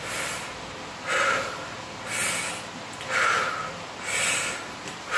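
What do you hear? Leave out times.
A man breathing hard and rhythmically from the exertion of a set of one-arm dumbbell preacher curls.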